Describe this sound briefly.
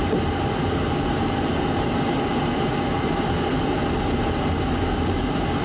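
Steady engine and road noise heard from inside a moving car's cabin, an even low rumble.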